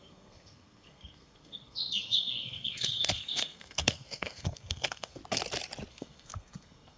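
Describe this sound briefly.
Small birds chirping in three bursts of high-pitched calls with quiet gaps between them. The first burst is mixed with sharp clicks.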